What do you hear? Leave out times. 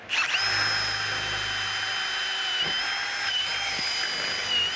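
Milwaukee M18 cordless drill boring a twist bit through a thin metal strip.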